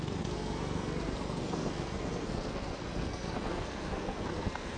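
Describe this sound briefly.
Go-kart running at speed on an indoor track, heard from on board as a loud, steady running noise.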